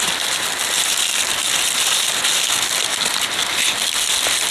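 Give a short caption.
Hands crumpling and rubbing a handful of dry tinder into a fire-lighting bundle.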